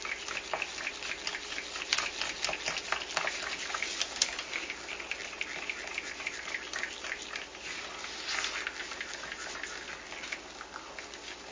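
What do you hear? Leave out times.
Spatula stirring thick soap batter in a crock pot, working yogurt into it: soft scraping with small wet clicks.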